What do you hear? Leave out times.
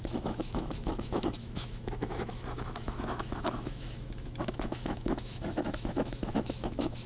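Ballpoint pen writing on lined paper: an uneven, continuous run of short scratching strokes of the tip across the page, with a steady low hum underneath.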